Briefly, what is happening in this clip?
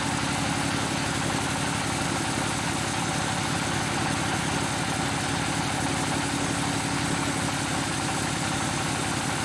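Band sawmill running and its blade cutting through a trembesi (rain tree) log: a loud, steady mechanical noise.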